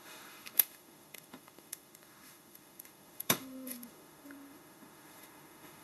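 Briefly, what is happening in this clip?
Plastic Transformers Bumblebee action figure being folded by hand: scattered small clicks and snaps of its jointed plastic parts.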